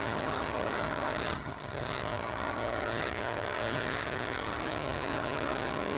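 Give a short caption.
Speedboat engine running at high speed across the water.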